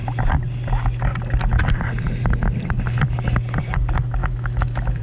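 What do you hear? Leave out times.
Underwater sound through a GoPro's waterproof housing while a speared halibut tows the diver: muffled water noise with a steady low hum and many scattered clicks and crackles.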